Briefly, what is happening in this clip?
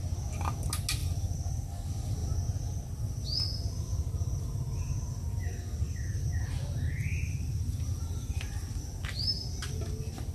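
Outdoor ambience: a steady high insect drone over a low rumble.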